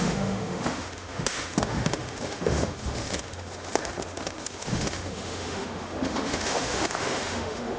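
Plastic bubble wrap and wrapping film crinkling and rustling as it is pulled off and bunched up by hand, with many sharp crackles.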